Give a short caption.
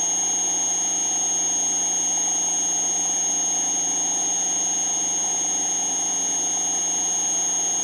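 Bosch Maxx 6 washing machine spinning at 1000 rpm: a steady high motor whine over a rushing hum.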